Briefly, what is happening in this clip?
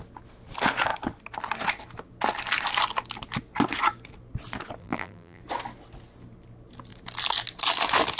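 Foil hockey card packs and a cardboard box being handled, the wrappers crinkling and rustling in irregular bursts.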